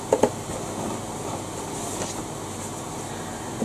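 Electric pedestal fan running steadily, with a couple of brief knocks about half a second in from handling makeup packaging.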